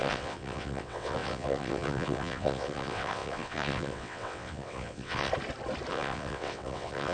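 Wind buffeting the microphone over a choppy sea, with waves slapping and splashing against the hull of a small wooden outrigger boat and a few sharper splashes.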